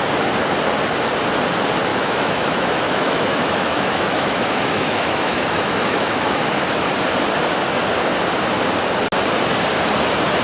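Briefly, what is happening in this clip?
The Roaring River's white-water cascade over the boulders of the Alluvial Fan waterfall: a loud, steady rush of falling water.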